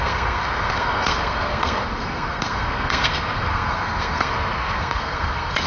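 Tennis rally on a hard court: sharp pops of rackets striking the ball and the ball bouncing, about six in all. The loudest is the near player's forehand about five and a half seconds in.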